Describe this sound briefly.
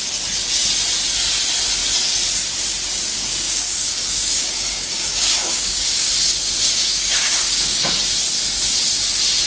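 Commercial steam cleaner's wand jetting steam onto the burner grates of a gas range: a steady hiss.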